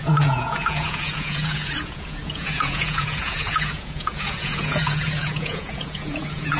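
Riverside ambience: water trickling under a low hum that comes and goes, with a few sharp clicks scattered through it.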